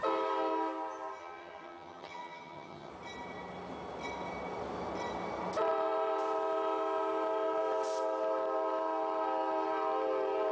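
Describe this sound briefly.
CSX diesel locomotive's air horn sounding three chord blasts as it approaches: two short.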